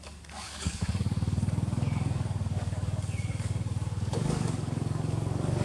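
A small engine running steadily with a fast low pulse, starting about half a second in, with two short high chirps over it.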